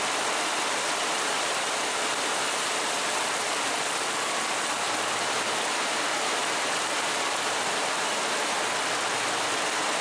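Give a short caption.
Heavy tropical rain pouring down in a steady, loud hiss.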